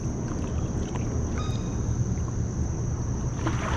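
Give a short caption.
Stand-up paddleboard paddle working calm river water: the blade dipping and pulling with scattered small drips and splashes, over a steady low rumble.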